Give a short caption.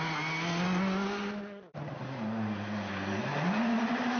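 Two Citroën C3 Rally2 rally cars passing one after the other under hard acceleration, their turbocharged four-cylinder engines near full revs.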